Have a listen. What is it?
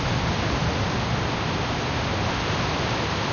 The sound of a distant thunderstorm. Please write in the comments where you used this sound. Thanks!
clouds, electricity, field-recording, lightning, nature, noise, phenomena, rain, rumble, sparks, storm, Thunder, thunderstorm, weather